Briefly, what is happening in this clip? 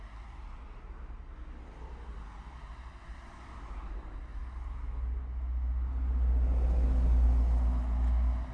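Dense road traffic: a continuous low rumble of vehicles.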